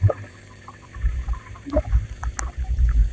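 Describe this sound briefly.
Water in a garden pond making small irregular splashes and knocks.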